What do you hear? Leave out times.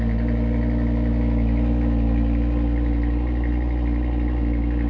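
Audi TT RS 8S's turbocharged 2.5-litre five-cylinder engine with the stock exhaust and petrol particulate filter, cold-started.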